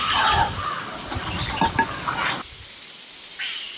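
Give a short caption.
Rural outdoor ambience with crows cawing, scattered sharp clicks and knocks, and a steady high whine.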